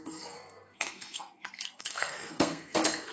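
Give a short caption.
Steel ladle clinking and scraping against a stainless steel pot while stirring custard paste into hot milk.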